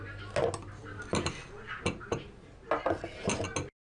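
Table knife cutting a block of butter and knocking against a plastic butter dish: a string of sharp clicks and clinks at irregular intervals. The sound cuts off suddenly just before the end.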